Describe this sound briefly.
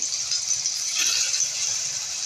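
Saba banana pieces frying in shallow oil in a pan.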